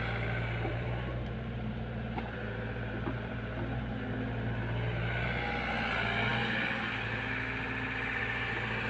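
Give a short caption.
Compact crawler excavator's diesel engine running steadily under working load as the machine digs and swings with bucketfuls of wet clay, a high whine over the engine note.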